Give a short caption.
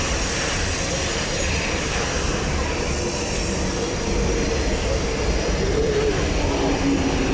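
Steady rumble of MRT trains and their surroundings at an elevated station platform.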